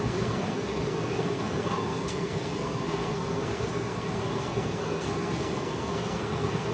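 Steady mechanical hum and rumble filling a large indoor arena, with a constant tone, typical of the building's ventilation or heating fans. Two faint ticks come about two and five seconds in.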